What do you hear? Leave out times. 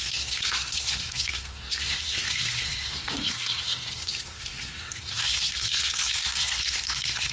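Water splashing and trickling as cut fish pieces are rinsed by hand in a steel bowl, in three long stretches with short breaks between them.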